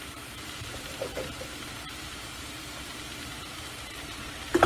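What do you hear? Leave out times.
Diced onions and green peppers sizzling faintly in a saucepan, with a few soft plops as diced tomatoes are dropped in.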